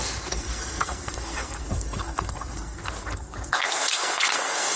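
A small dog eating from a bowl: faint, soft licking and chewing clicks. About four seconds in, louder crinkling and rustling as a plastic kimchi pouch is handled.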